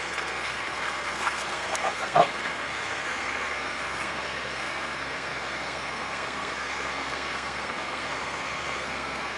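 A dog gives a short, sharp yip about two seconds in, after a couple of fainter short sounds, over a steady background hiss.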